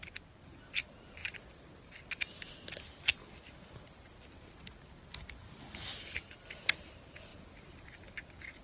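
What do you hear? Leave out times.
Scattered light clicks and taps from a small plastic bracelet toy being handled, about a dozen spread irregularly.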